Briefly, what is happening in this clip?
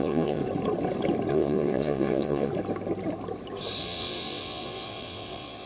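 Scuba diver breathing through a regulator.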